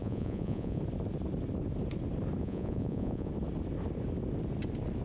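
Wind buffeting the microphone: a steady, loud low rumble that covers everything else, with two faint sharp ticks about one and a half and four and a half seconds in.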